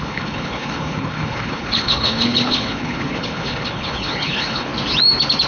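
A small bird chirping: a quick run of clicky chirps about two seconds in, then a fast trill of high repeated notes, about ten a second, starting with a rising note a little past the middle. A faint steady low hum runs underneath.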